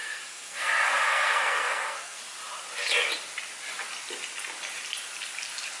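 Close-up eating sounds from a mouthful of hot macaroni goulash: one long breath out about half a second in, then soft chewing and a metal spoon lightly clicking and scraping in a ceramic bowl.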